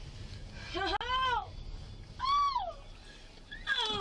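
A woman's voice letting out two high-pitched wailing moans, each rising and then falling in pitch, the first about a second in and the second, higher one past the middle.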